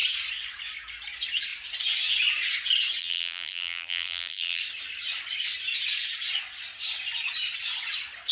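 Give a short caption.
A flock of budgerigars chattering continuously, many birds calling at once in quick short chirps and squawks.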